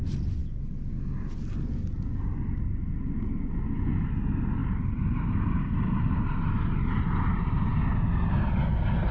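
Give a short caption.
An airplane flying low overhead.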